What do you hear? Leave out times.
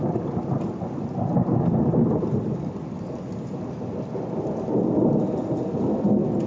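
Thunder from a close lightning strike.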